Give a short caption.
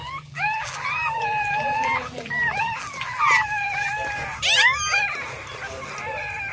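Dog whining during whelping.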